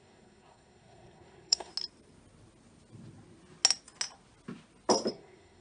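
A metal teaspoon clicking and clinking against a bowl: a few short, sharp knocks spread out, about two seconds in, twice near four seconds in, and once more about five seconds in.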